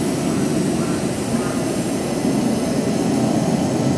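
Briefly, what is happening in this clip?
Seibu 40000-series electric commuter train running along the track, its rumble building steadily louder as it approaches.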